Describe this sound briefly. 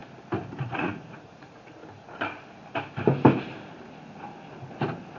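Empty plastic buckets knocking and clunking as they are lifted over the side of a pickup truck and set into its bed. The knocks are irregular.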